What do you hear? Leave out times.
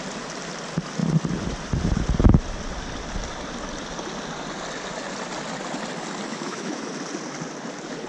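Mountain stream running over rocks, a steady rush of water, with a few short low rumbles and thumps now and then.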